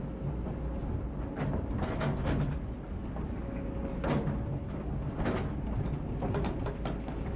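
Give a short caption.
Kobelco hydraulic excavator working: its diesel engine runs steadily while the bucket digs and scrapes through soil and stones, with irregular knocks and clatter of rock on steel.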